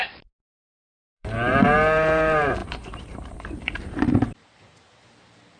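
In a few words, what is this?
goat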